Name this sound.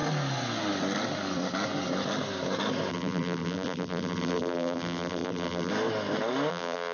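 race car engine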